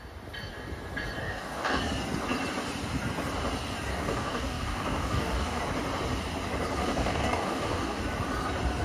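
New Jersey Transit multilevel push-pull commuter train running through the station at speed without stopping. Faint rail noise builds, then from about one and a half seconds in comes the loud, steady rush and rumble of the cars passing close by.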